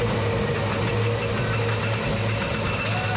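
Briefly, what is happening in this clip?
Pax Wild Train 15 roller coaster train climbing its lift hill, pushed by a row of motor-driven rubber tyres: a loud, steady mechanical drone with a low hum underneath.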